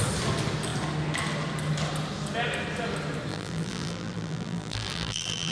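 Table tennis ball clicking off bats and table in quick exchanges, then a voice about halfway through and a single louder knock near the end, over a steady low hum in the hall.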